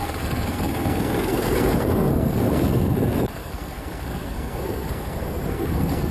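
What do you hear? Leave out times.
Hero XPulse 200 dirt bike's single-cylinder engine running while riding a muddy trail.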